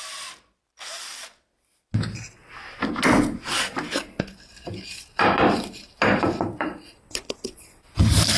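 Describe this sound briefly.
A paper template being peeled and torn off a cut plywood piece.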